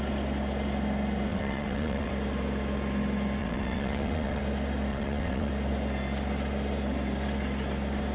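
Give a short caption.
Kubota BX23S tractor's three-cylinder diesel engine running steadily at a constant speed while the backhoe arm is worked.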